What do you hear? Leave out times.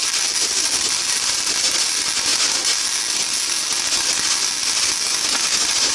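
Flux-core arc welding bead on 22-gauge sheet steel with a Century flux-core wire-feed welder: the arc crackles and spatters loudly and continuously.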